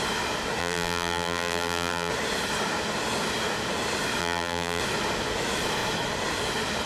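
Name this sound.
coal train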